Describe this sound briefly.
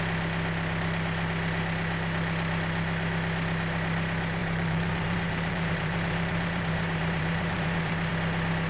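John Deere 110 TLB tractor loader backhoe's diesel engine running at a steady idle, warming up before an oil change.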